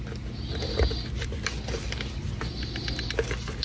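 Small scattered clicks and scrapes as the metal clips and webbing of a US clip-in M1 helmet liner are worked onto the studs inside an Iraqi M80 helmet shell, with a faint rustle of the webbing.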